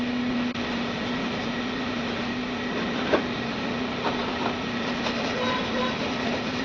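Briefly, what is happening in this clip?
Body filler on a car's rear quarter panel being hand-sanded with sandpaper: a steady rasping rub of continuous strokes.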